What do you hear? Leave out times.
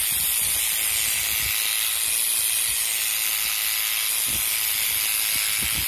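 Corded electric animal clipper running with a steady buzz as it shears through a dog's thick, woolly coat.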